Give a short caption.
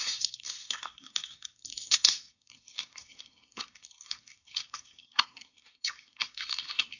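Close-miked eating of a sauce-glazed roast chicken leg: biting and chewing in bursts of sharp clicks and crunches.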